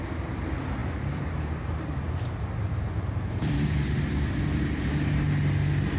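Road traffic: passing cars with a steady low engine hum, which turns suddenly louder and fuller a little over halfway through.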